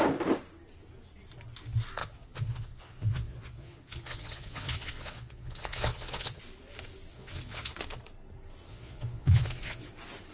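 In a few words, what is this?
card pack wrapper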